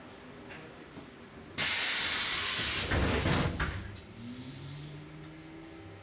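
Pneumatic passenger doors of a MAN Lion's Classic bus converted to electric drive: a loud burst of air hiss, described as noisy, starts about one and a half seconds in and lasts about two seconds, with a few knocks from the door mechanism just before it stops. A faint rising whine follows.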